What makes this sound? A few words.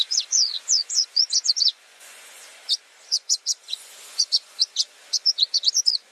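monkey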